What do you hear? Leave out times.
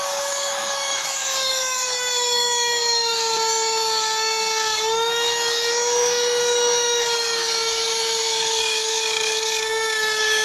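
Handheld router running at full speed, its bit cutting dovetails in wood as it is guided along a dovetail jig template. A high, steady motor whine whose pitch sags and recovers as the bit bites into the wood.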